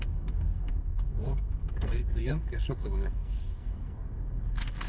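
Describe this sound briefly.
Car engine and road rumble heard from inside the cabin while driving, the engine pitch rising and falling as the car speeds up and slows.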